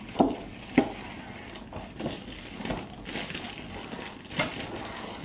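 Cardboard box handled while a plastic-wrapped tripod is slid out of it, the plastic bag crinkling and rustling, with two sharp knocks about half a second and half a second in.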